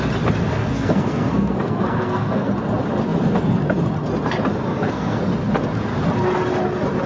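Volk's Electric Railway car running along its narrow-gauge track, with a steady rumble of wheels on rail and scattered clicks over rail joints and points. A faint steady tone comes in near the end.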